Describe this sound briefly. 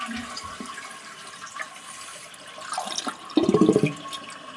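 Toilet flushing.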